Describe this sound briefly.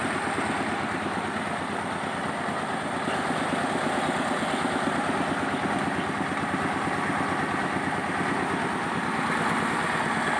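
Truck-mounted mobile rice mill running steadily under load, its engine and milling machine giving a dense, even mechanical noise.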